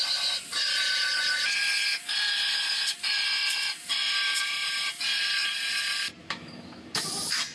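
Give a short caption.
Small hand-held sanding tool whining at high speed in long runs with brief stops, sanding bare metal around the plug-weld holes on a new replacement dogleg panel's flanges.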